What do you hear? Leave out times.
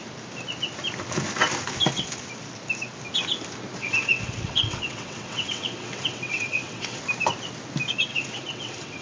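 Week-old Brahma chicks peeping softly, short high chirps scattered throughout, with frequent sharp taps and rustles from the chicks pecking and scratching in grass-clipping bedding.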